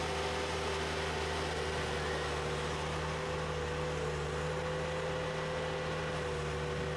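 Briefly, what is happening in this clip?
Dump truck backing up.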